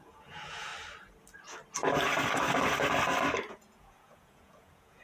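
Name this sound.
hookah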